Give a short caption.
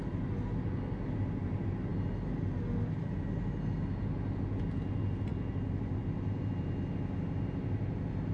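Valtra 154e tractor's diesel engine running steadily at working revs, driving the hydraulics of the rear-mounted Kesla crane as it loads, heard from inside the cab as a constant low drone.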